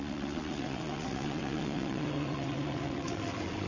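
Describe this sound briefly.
A car's engine running and being revved as the sedan is driven slowly away, its pitch rising and falling again and again.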